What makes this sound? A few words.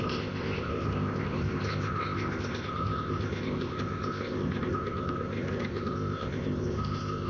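reversing alarm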